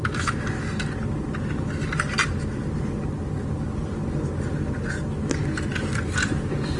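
A toy fire truck being handled over a wooden tabletop: scattered light clicks, knocks and soft rubbing, the sharpest about two and a half seconds in and near the end, over a faint steady hum.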